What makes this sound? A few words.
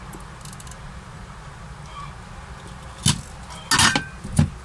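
PCB holder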